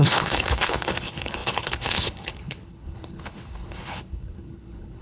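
Foil wrapper of a Pokémon trading card booster pack being torn open and crinkled: a rapid run of crackles that dies away about two and a half seconds in, leaving only faint handling sounds.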